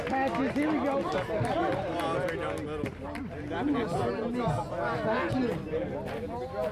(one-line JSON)
{"title": "neoscenes: with the home team", "latitude": "42.28", "longitude": "-74.57", "altitude": "451", "timezone": "GMT+1"}